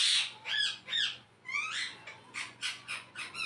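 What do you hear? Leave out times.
Indian ringneck parakeet calling: a long run of short chirps and squawks that rise and fall in pitch.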